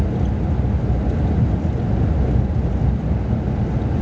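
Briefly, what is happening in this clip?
Mercedes-Benz O-500RSD bus's diesel engine running steadily under way.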